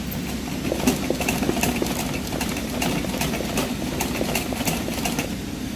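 Sewing machine stitching free-hand embroidery: a steady motor hum with irregular needle clicks that stop shortly before the end.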